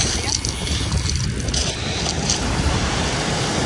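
Wind noise on the microphone over the wash of surf breaking on a shingle beach, with a few brief hissing swells.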